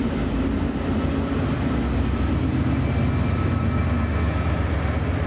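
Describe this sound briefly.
A passenger train running through the station with a steady rumble of engine and wheels.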